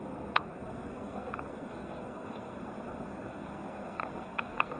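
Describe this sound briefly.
Steady road and engine noise inside the cabin of a moving truck.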